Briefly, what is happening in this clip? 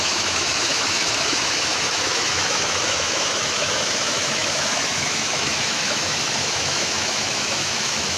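Creek water running over rocks, a steady, even rush.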